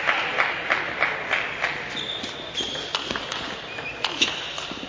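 Table tennis ball clicking: quick bounces, about three a second, in the first two seconds, then sharp hits of the celluloid ball on bat and table in a rally. Short high squeaks from shoes on the court floor run through the second half.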